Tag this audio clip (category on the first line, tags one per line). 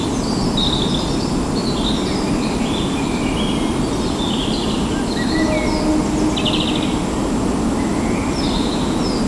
Soundscapes > Nature
phenological-recording
data-to-sound
natural-soundscape
weather-data
field-recording
raspberry-pi
Dendrophone
artistic-intervention
modified-soundscape
alice-holt-forest
nature
soundscape
sound-installation